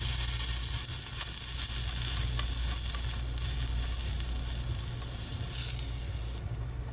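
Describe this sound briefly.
Bracken fern stems sizzling in hot olive oil in a tiny frying pan while they are stirred with a small wooden spatula.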